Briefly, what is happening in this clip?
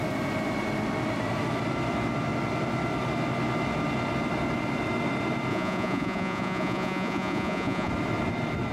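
Scania aerial ladder truck running its hydraulic ladder drive, with a steady engine sound and hydraulic whine as the ladder raises and extends.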